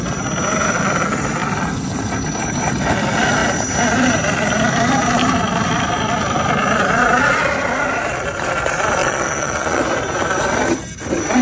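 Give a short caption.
RC4WD D90 scale crawler's electric motor and geared drivetrain whining, the pitch rising and falling with the throttle as it crawls over rock, with a couple of brief stops.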